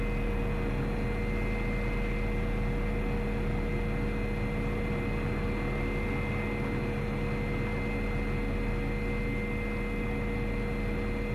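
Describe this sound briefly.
MD 530F helicopter's Rolls-Royce 250 turbine and rotor running steadily, heard from inside the cockpit: a constant high whine over a steady mechanical rush, with no change in pitch.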